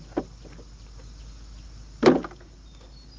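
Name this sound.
thuds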